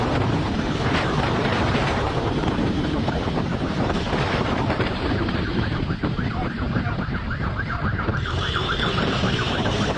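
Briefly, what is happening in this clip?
Heavy wind buffeting on a motorcycle-mounted camera's microphone, with the motorcycle's engine running at speed underneath.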